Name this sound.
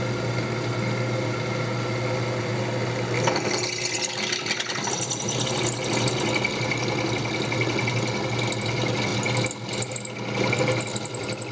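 drill press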